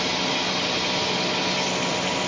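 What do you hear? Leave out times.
Band sawmill running steadily, its blade cutting through a teak log.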